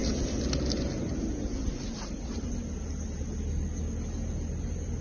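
Steady high-pitched insect drone over a low, even rumble.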